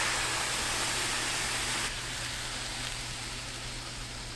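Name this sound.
sizzling pan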